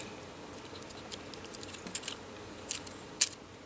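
Small plastic clicks and rubbing as fingers work at a stiff snap-in foot piece on a B-Daman Crossfire Strike Cobra toy, trying to pull it out; a sharper click comes a little over three seconds in.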